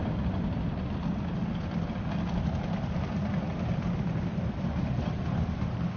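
Rain falling on an umbrella overhead, a steady hiss with many small drop ticks, over a constant low rumble of city traffic.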